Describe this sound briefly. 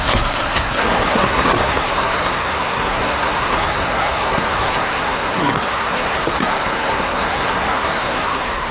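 Steady rushing of a small creek.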